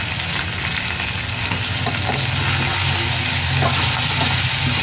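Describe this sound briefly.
Chopped vegetables sizzling as they fry in a pressure cooker, stirred with a steel ladle that clicks against the pot a few times.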